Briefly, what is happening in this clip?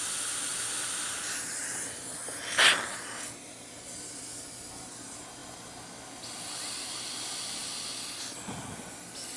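High-speed dental handpiece with a fine finishing diamond and water spray, hissing in several short runs while it lightly smooths crown margins to clear leftover cement. Dental suction hisses steadily underneath.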